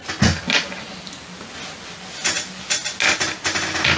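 Small plastic spiderling vials clicking and knocking on a table as they are handled, with a louder thump about half a second in and a few lighter clicks after.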